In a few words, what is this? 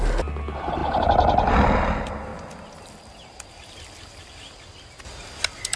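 person breathing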